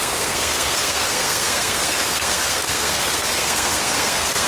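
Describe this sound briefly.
Steady rain falling, an even hiss.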